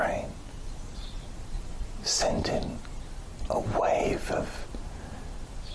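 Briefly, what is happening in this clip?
A man whispering close to the microphone in short, slow phrases with pauses between them, the s-sounds sharp and hissy.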